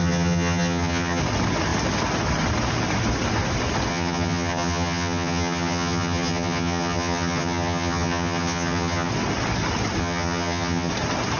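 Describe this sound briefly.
Heavy, steady rain falling on the street and pavement.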